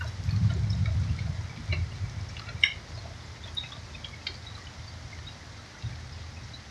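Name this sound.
thunder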